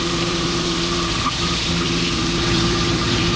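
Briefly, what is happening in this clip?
CNC milling machine taking a finishing profile pass with a five-flute end mill at about 3200 RPM, a steady hum of spindle and cut under the hiss and splash of flood coolant.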